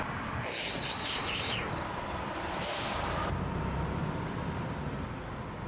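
Street traffic noise with a steady low rumble, broken by a loud hiss lasting about a second from just under a second in, and a second, shorter hiss near three seconds.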